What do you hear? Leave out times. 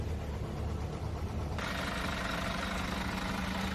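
Scania R tractor unit's diesel engine idling steadily.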